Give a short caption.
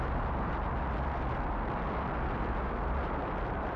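Rocket engines firing at liftoff.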